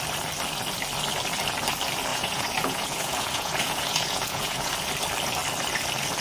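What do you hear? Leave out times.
Broth in a pot of alugbati leaves on the stove, boiling with a steady sizzling hiss.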